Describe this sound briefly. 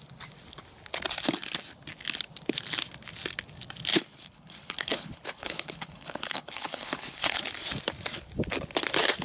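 Crusted ice and snow crunching and cracking under shoes as they press and grind into it.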